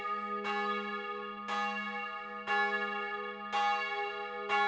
Baumgartner Höhe, Wien-Penzing, Österreich - Church bells of Steinhof
Bells of the church by Otto Wagner, Angelus at 7pm; recorded with XY-90° Zoom H6
28 September 2018, ~19:00